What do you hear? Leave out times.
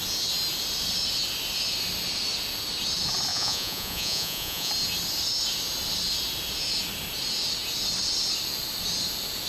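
Robust cicadas (minmin-zemi) singing in a dense chorus: a continuous high, pulsing buzz that swells and fades without a break.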